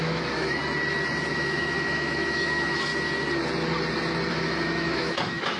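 Excavator engine and hydraulics running steadily, with a held high whine that breaks off and comes back; the engine sound falls away shortly before the end.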